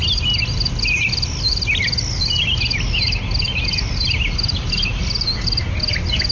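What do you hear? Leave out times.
Outdoor bird chorus: many small birds chirping in short, quick calls over a low steady rumble.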